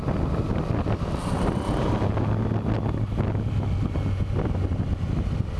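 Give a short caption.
Motorcycle engine running under way with wind noise on the bike-mounted microphone.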